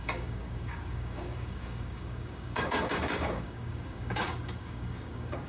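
Metal utensil clinking against a stainless steel sauté pan while stirring: a single clink early, a quick run of about five clinks about two and a half seconds in, and one more a second or so later.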